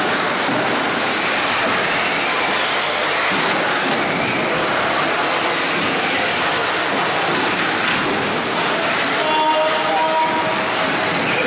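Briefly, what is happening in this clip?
1/10-scale two-wheel-drive electric off-road RC buggies racing on an indoor carpet track: a steady din of small motors, gears and tyres, with high motor whines that rise and fall as the cars speed up and slow down.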